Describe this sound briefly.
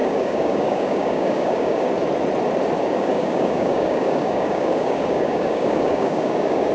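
Steady rumbling ambient noise with a regular low pulsing underneath, the masking background of a subliminal affirmation recording.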